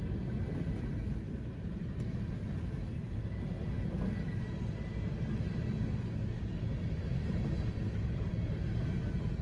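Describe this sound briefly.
Freight train of coal hopper cars rolling past, its wheels on the rails making a loud, steady rumble with no break.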